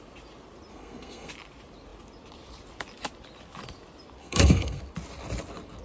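Rustling and faint snaps of leek leaves being stripped and handled by hand, with a loud rustling thump about four and a half seconds in as the leaves brush against the microphone.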